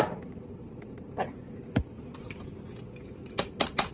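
A few sharp taps and clicks of a utensil against bowls as creamed butter and brown sugar is scraped from a small bowl into the mixing bowl: one just after the start, a couple around a second and a half to two seconds in, and a quick cluster near the end.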